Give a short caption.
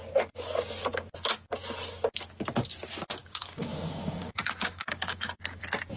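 Long acrylic nails tapping and clicking on plastic makeup packaging and clear acrylic storage drawers, with small plastic items clinking as they are handled: a dense, irregular run of sharp clicks.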